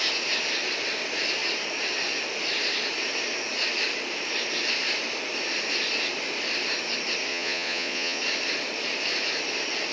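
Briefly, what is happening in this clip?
Night chorus of crickets and katydids: many insects calling at once in a steady, dense layer of fast-pulsing, high-pitched chirps and trills.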